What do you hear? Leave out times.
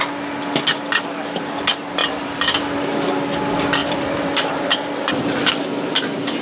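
Metal spatula and ladle clanking irregularly against a wok as noodles are stir-fried over a charcoal fire, over steady sizzling and a constant low hum.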